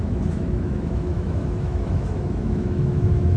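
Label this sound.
ship engine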